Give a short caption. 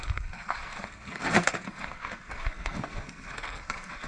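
Steel wheelbarrow loaded with rocks being pushed over rough dirt, the rocks rattling in the tray.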